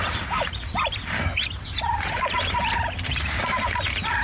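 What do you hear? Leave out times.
Muscovy duck hen and her newly hatched ducklings calling in the nest.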